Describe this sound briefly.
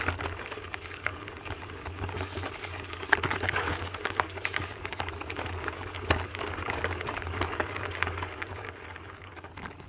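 Bicycle tyres rolling over a dirt track covered in dry leaves.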